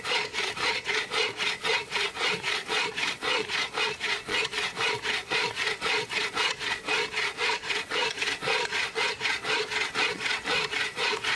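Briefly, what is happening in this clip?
Agawa folding bow saw cutting through a log of dry hophornbeam (ironwood), with steady, even back-and-forth rasping strokes of the blade in the hard wood.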